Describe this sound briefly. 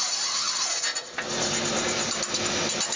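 Electric drill running with a steady motor hum as its twist bit bores the over-tightened oil pressure switch's pipe-thread hole oversize in a magnesium Volkswagen engine case, cutting chips.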